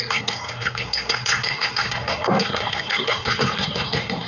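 Utensil clinking rapidly and evenly against a mixing bowl, about seven strikes a second, as ingredients are beaten together, with one heavier knock about halfway through.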